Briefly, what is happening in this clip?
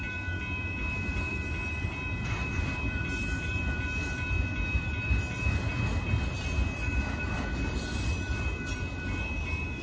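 Freight train of autorack cars rolling steadily past a grade crossing: a continuous low rumble of wheels on rail, with thin high-pitched tones held over it throughout.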